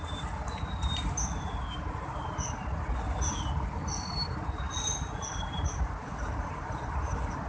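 Insects buzzing in repeated high pulses, with short thin bird whistles, several sliding down in pitch, scattered throughout, over a steady low rumble.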